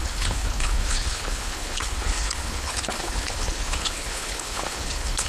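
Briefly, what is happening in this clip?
Close eating sounds: chewing, lip smacks and small clicks as two people pick rice and chicken off a banana leaf with their fingers and suck the bones, over a steady hiss.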